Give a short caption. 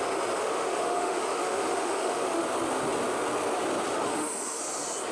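Heavy truck carrying a load of iron, its diesel engine running loud and steady as it creeps along the broken road.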